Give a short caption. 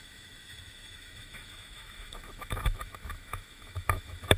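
Rubbing, knocking and wind on a body-worn camera's microphone.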